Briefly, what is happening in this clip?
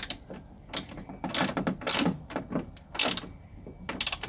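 Socket ratchet wrench clicking as it is swung back and forth, running in the headlight assembly's mounting bolts.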